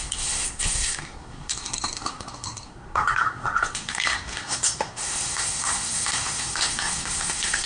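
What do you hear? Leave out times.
Aerosol spray paint can spraying in many short hisses, a light coat going on.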